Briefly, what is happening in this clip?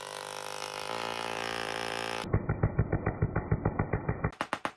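Handheld Tesla coils arcing.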